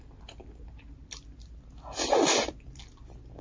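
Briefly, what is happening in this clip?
Close-miked mouth sounds of someone eating black bean sauce noodles (jjajangmyeon).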